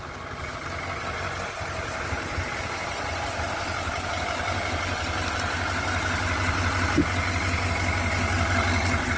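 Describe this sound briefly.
Chevrolet Silverado 3500 HD's 6.6-litre Duramax V8 diesel idling steadily with an even low pulse.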